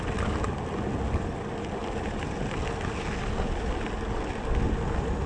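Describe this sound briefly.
Wind buffeting the microphone of a camera on a moving mountain bike, over the steady rolling noise of tyres on dirt, with a faint steady hum and a few sharp knocks as the bike goes over bumps.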